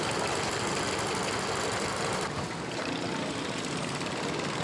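Small boat engines running with a steady, rapid putter. The sound drops a little and turns duller about halfway through.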